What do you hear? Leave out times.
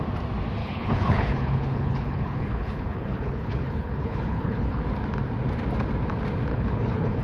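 Steady engine and tyre noise inside a Hyundai car's cabin while it drives at speed.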